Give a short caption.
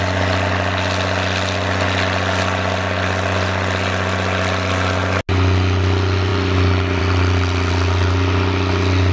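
International 1455 XL's six-cylinder turbo diesel working under ploughing load in heavy wet clay, with the deep bark of its replaced exhaust.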